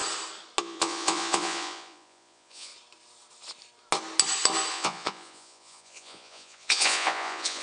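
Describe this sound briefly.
Sandpaper on a hand sanding block rubbed back and forth in quick strokes across a bare steel fender, in two long spells. Between them come bouts of light tapping on the metal panel, which rings briefly, to knock down the last small bumps.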